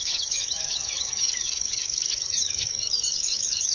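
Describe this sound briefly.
Outdoor natural soundscape fading in: many small birds chirping and singing over one another.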